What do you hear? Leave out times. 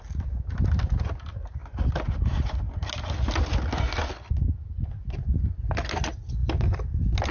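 Thin clear plastic blister packaging crinkling and crackling as it is handled, with irregular clicks and taps of small plastic toy pieces, over a low rumble of handling.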